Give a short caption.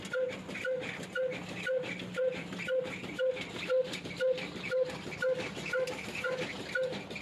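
An old 22 HP black diesel engine and the mustard oil expeller it drives, running steadily together.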